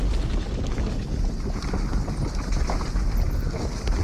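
Wind buffeting the microphone of a bike-mounted camera on a fast downhill mountain bike descent, with tyres running over loose dirt and the bike rattling and knocking over bumps in many quick clicks.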